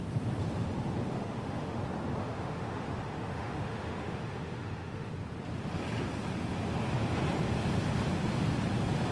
Soundscapes > Nature
Ambiance Ocean Praia dos Moinhos Loop Stereo 01
Ocean - Close/Medium Recording - Loop Recorded at Praia dos Moinhos, São Miguel. Gear: Sony PCM D100.
ambience, azores, beach, coastal, environmental, fieldrecording, foam, loop, marine, natural, nature, ocean, portugal, praiadosmoinhos, relaxation, sand, saomiguel, sea, seaside, shore, soundscape, stereo, surf, water, waves, wind